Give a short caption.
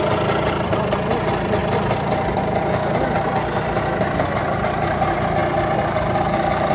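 An old, rusted Tomos moped's small two-stroke engine running steadily with a fast, even beat.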